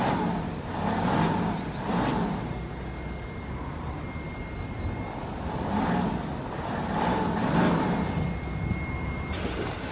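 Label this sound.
car exhaust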